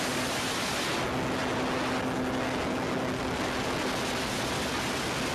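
Heavy wind rushing over the microphone in an open-cockpit gyrocopter in flight, easing briefly in its hiss a couple of times. Underneath it is the steady drone of the 1000cc four-stroke Yamaha RX1 snowmobile engine turning the propeller at cruise.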